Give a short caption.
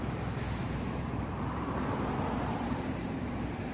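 A motor vehicle passing by.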